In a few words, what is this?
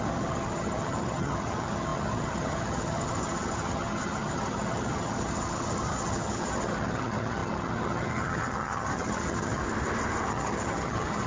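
cricket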